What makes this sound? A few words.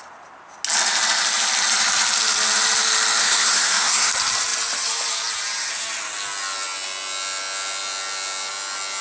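electric toothbrush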